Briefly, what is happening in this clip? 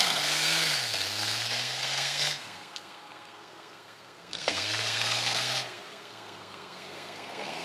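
Jeep Cherokee engine revving hard under load on a sandy, rutted off-road track, its pitch rising and falling as the tyres spin and throw sand.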